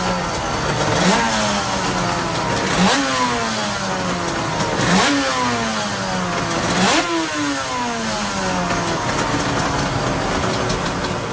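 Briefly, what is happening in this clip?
Suter MMX 500 two-stroke V4 racing engine revved on a dyno.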